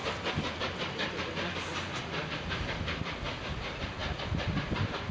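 Three-cylinder LNER Peppercorn A1 steam locomotive 60163 Tornado working hard, its exhaust beats coming quickly and evenly at about five or six a second and growing slightly fainter.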